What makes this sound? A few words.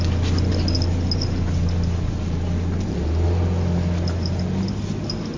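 car engine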